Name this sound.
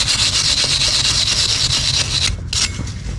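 wire brush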